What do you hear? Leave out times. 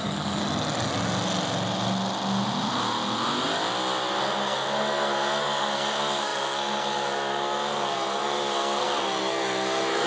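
Supercharged pulling-vehicle engine at full throttle, dragging a weight sled down the track.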